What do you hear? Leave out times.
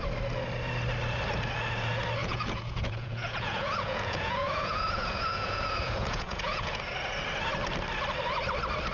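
Onboard sound of a radio-controlled buggy being driven hard on a track: its motor whines, rising and falling with the throttle, over tyre and chassis noise.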